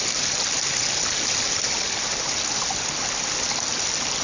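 Small forest stream running, a steady even rush of water.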